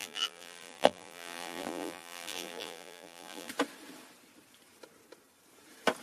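Sharp plastic clicks and small knocks as a stiff wiring connector is worked off the back of a BMW E36 hazard warning switch with a screwdriver and fingers. The loudest click comes about a second in, with two more near the middle and near the end.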